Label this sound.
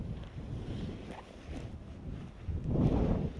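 wind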